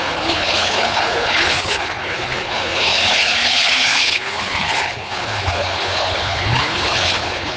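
Two drift cars sliding in tandem, their engines revving up and down over and over while the rear tyres squeal in long stretches as they spin through the corner.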